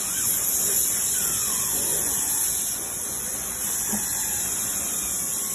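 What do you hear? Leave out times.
Paint spray gun hissing steadily as it sprays paint onto a goose mount's feet.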